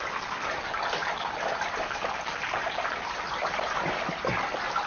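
Water trickling steadily into a concrete catfish fry tank from its inlet pipe. This is the constant flow kept running to stop the tank water from fouling. A soft knock or two comes a little after four seconds in.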